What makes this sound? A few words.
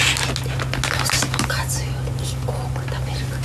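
plastic packet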